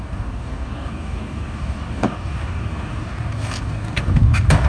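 A single sharp tap about two seconds in, then a cluster of clicks and scuffs near the end as hands and shoes catch on the rungs fixed to a cinder-block wall, over a steady low outdoor rumble.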